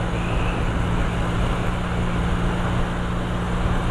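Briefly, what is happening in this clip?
A 1980s Honda motorcycle's engine running at a steady cruise, holding an even note throughout, over road and traffic noise.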